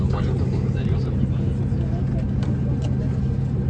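Steady low hum inside a Boeing 737-8 airliner cabin parked before departure, under a faint murmur of passengers' voices.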